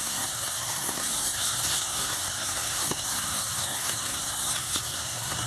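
Chopped onion sizzling in hot ghee in a kadhai: a steady frying hiss that starts abruptly as the onion goes into the fat, with a few faint pops.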